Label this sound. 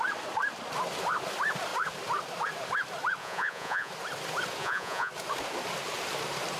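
animal call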